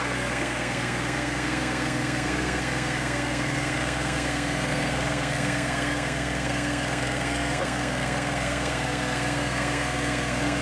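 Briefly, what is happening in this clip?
An engine idling steadily at an unchanging pitch.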